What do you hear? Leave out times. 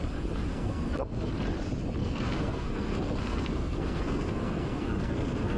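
Wind buffeting the microphone over the rumble of a Fezzari La Sal Peak mountain bike descending a fast dirt trail, with scattered sharp clicks and rattles from the bike.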